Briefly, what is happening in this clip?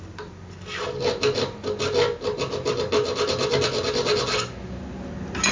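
Metal being filed by hand on a small Harley-Davidson 4-speed transmission part, in three bouts of quick rasping strokes with short pauses between. The file is taking metal off so the part will fit.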